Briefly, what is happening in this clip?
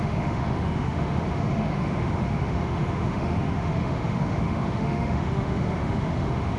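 Steady cabin noise inside a Boeing 777-200 in cruise flight: a constant rush of airflow and engine noise, heaviest in the low range.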